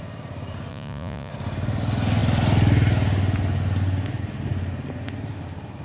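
A motor vehicle passing close by: its engine hum swells over a couple of seconds, peaks in the middle, then fades away.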